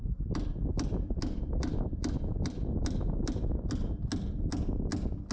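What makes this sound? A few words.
hammer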